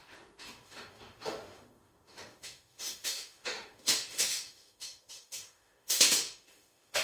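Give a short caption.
Sheet-metal shed door being swung and worked on its hinges: a run of irregular clanks and rattles.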